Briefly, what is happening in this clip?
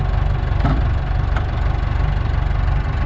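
Landini Trekker 85 crawler tractor's Perkins diesel engine idling steadily with the tractor standing still.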